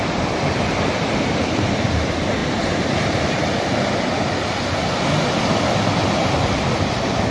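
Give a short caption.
Small sea waves breaking and washing up on a sandy beach.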